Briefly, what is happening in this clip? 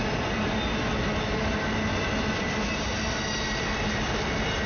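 Two GE Dash 9-40CW diesel locomotives approaching with their engines growing steadily louder.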